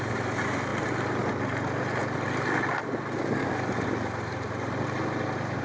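Snowmobile engine running steadily under way, heard from the rider's own machine, with a broad rushing noise over it. About two and a half seconds in there is a brief louder rush that ends in a sharp click.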